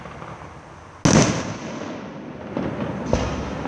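Fireworks going off: one loud bang about a second in, trailing off in an echo, then two fainter bangs near the end.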